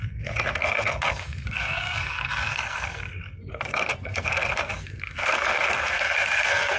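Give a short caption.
Toy RC dump truck's small electric motor and gearbox whining as it drives over gravel, the pitch rising and falling with the throttle. It stops briefly a few times.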